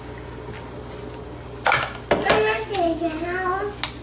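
A toddler's voice: a loud "down!" about two seconds in, then a drawn-out, wavering whine. The child is asking to be let down.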